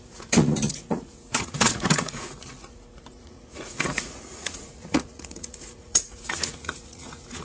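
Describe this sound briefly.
Metal castings and small parts of a Carter WA-1 carburetor clinking and knocking against each other and the bench as the carburetor is taken apart and the pieces are set down.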